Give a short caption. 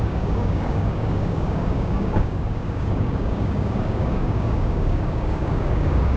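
Steady low rumble of street traffic.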